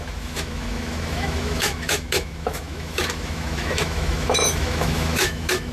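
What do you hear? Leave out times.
Hammer blows on metal parts: a few single strikes.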